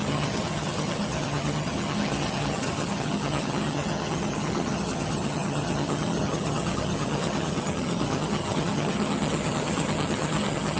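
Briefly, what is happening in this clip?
New Holland combine harvester running steadily as its grain header cuts alfalfa.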